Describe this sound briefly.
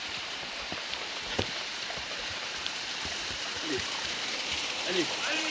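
A small woodland stream running over rocks, a steady rush of water.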